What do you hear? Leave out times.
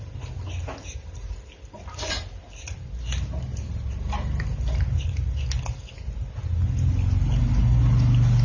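Kitten chewing and tearing at a piece of raw chicken: scattered wet clicks and smacks.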